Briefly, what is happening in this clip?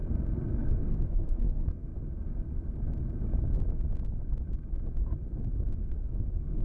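Low wind and traffic rumble while riding a bicycle through city streets.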